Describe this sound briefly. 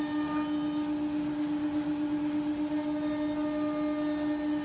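CNC wood router cutting a sheet of board, its spindle running with a steady, unchanging hum and overtones over the hiss of the cut and dust extraction.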